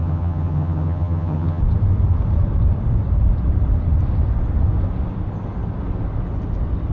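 Boeing 747-400's four jet engines at taxi power, heard from a distance as a low steady rumble that swells a little about half a second in.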